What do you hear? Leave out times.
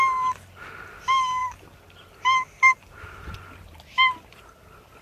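Black-and-white cat meowing over and over.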